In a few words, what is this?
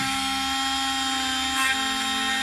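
rotary tool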